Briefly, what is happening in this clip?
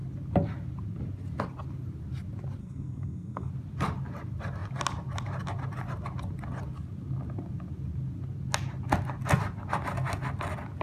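Scratching and scraping on a cardboard shipping box as fingernails pick at its packing tape.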